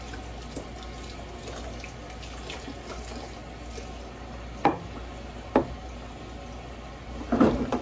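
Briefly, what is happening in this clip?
Kitchen tap running steadily into the sink while dishes are washed.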